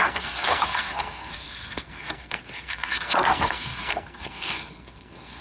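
Pages of a paperback picture book turned by hand: several swishes and rustles of paper, the loudest about three and a half seconds in.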